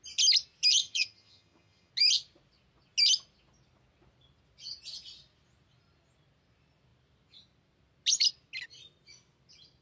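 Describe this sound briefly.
Small pet parrots calling in short, sharp, high-pitched chirps, singly or in quick clusters of two or three.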